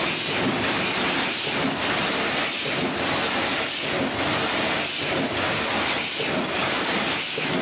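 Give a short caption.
Heidelberg SBG 56 x 77 cylinder letterpress running.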